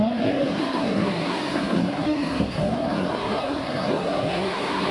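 Modified off-road 4x4's engine revving hard under load as it churns through deep mud. Its pitch sweeps up sharply at the start, then keeps rising and falling as the throttle is worked.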